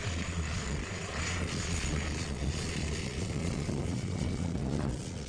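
Single-engine propeller jump plane flying low past, its engine running steadily as it comes in to land.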